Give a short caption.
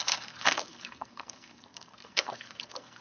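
Irregular small splashes and knocks of water and handling at a fishing kayak, a few sharp clicks standing out over a faint water hiss.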